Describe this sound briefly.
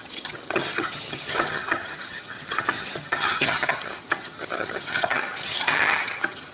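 A metal fork mashing and stirring quince paste on a plate, the paste softened with a little hot water: irregular clicks and scrapes of the fork against the plate.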